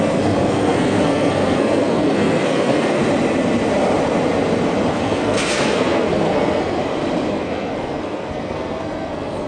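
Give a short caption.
Double-deck electric train pulling out of an underground station.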